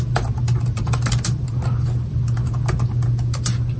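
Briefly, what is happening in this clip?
Continuous fast typing on a Samsung Chromebook 3's low-travel laptop keyboard: a quick, uneven run of key clicks, over a steady low hum.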